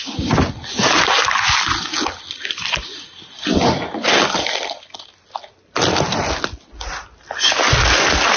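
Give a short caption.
Footsteps crunching through dry leaf litter and twigs in uneven bursts with short pauses, with brush rustling against clothing.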